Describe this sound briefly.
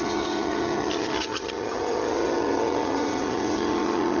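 Small portable air compressor running steadily while compressed air hisses from a blow gun on a coiled air hose, blowing out a metal toolbox.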